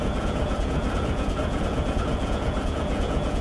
Severodvinsk, Russia - locomotive
Engine sound of the locomotive.
recorded on zoom h4n + roland cs-10em (binaural recording)
Звук работающего двигателя локомотива.